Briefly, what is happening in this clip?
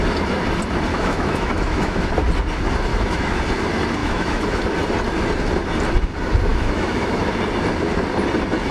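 Freight train of covered box wagons passing close by behind twin WAG-5 electric locomotives.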